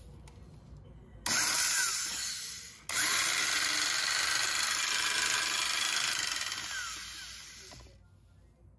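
Vintage Power-Kraft electric circular saw's motor switched on for about a second and a half, cut off, then run again for about three seconds before spinning down. It runs with a loud, hissy whine. The owner says the new carbon brushes still spark, which he puts down to them not yet being worn to shape.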